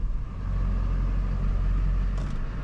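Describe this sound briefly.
GMC Sierra pickup truck's engine running as the truck is driven slowly, heard from inside the cab as a steady, deep rumble.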